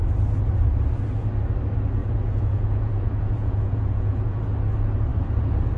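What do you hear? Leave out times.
Steady low road rumble of a car cruising at highway speed, heard inside the cabin: tyre and engine noise, strongest at the bass end.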